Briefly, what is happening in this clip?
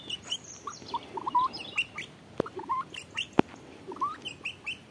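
A pheasant's short squeaky calls.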